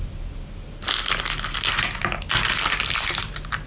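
Thin clear plastic packet crinkling as it is handled and set down on a table, in two stretches of about a second each.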